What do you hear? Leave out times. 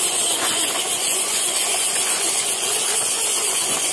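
Small RC crawler's electric motor and gearbox whining steadily as it drives, the pitch rising and falling with the throttle.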